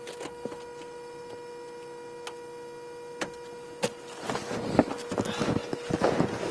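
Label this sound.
starter motor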